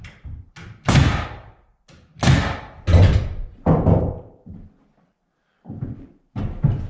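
Loud knocks and thuds from carpentry work on a wooden stud wall, several sharp blows with ringing tails about a second apart, then a brief gap and a denser run of knocks and rattles near the end.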